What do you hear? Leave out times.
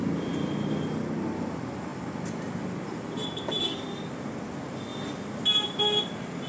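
Roadside street traffic: vehicle engines rumbling past, with short horn toots now and then.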